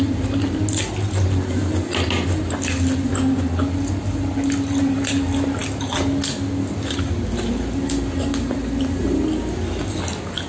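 Close-miked chewing and wet mouth sounds of a person eating Maggi instant noodles and boiled egg: irregular smacks and clicks, the sharpest about two seconds in, over a steady low hum.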